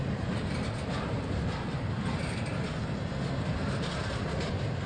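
Double-stack intermodal train's container well cars rolling past: a steady rumble of steel wheels on rail with light, irregular clicking.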